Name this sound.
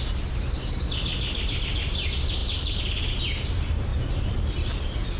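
parrot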